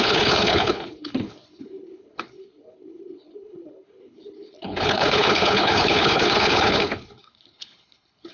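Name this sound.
sewing machine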